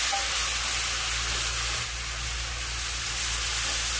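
Beef bulgogi and pine mushrooms sizzling steadily on a hot round griddle pan, an even hiss, with a steady low hum underneath.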